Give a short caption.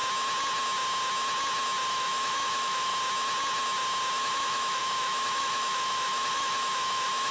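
A man's open-mouthed scream, artificially stretched into one unbroken held tone at an unchanging pitch and loudness.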